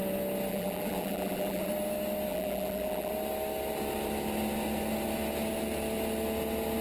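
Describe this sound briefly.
Race car engine heard from inside the cabin while accelerating, its pitch climbing steadily through the gears.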